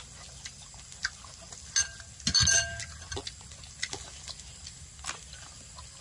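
Scattered light clicks and taps of forks and spoons against plates, with a louder clatter about two seconds in.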